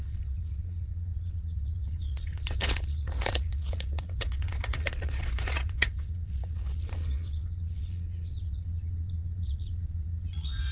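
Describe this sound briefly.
Plastic food packaging crinkling and rustling in scattered bursts as dried seasoning is pinched out of a resealable pouch and sprinkled onto rice balls, over a steady low hum.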